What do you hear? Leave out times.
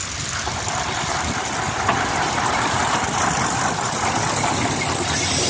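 Diesel-hauled passenger train running past close by, with a steady rumble of the locomotive and carriage wheels on the rails.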